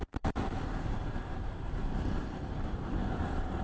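Riding noise from a Yamaha R15 V3 sport motorcycle at a steady cruising speed of about 68 km/h: steady wind rush on the microphone over the single-cylinder engine and tyre noise. The sound drops out for about half a second at the very start.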